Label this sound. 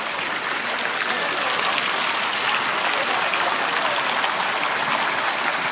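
fountain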